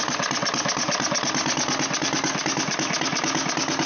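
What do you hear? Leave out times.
Briggs & Stratton single-cylinder engine with a clear acrylic head, running fast with a rapid, even train of firing pops.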